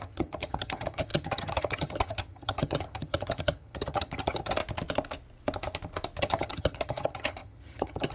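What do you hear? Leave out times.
Fast, continuous typing on a stock Leopold FC660C keyboard with Topre electrostatic capacitive switches: a dense stream of keystrokes bottoming out, with a somewhat deeper sound because the board sits on a bare desk with no mat.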